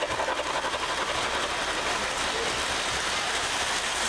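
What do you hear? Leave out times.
Model trains running past close by: a steady rumble of wheels and motors on the layout's track.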